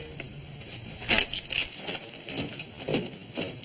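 Irregular footsteps: a string of sharp taps a fraction of a second apart, starting about a second in, as someone walks quickly.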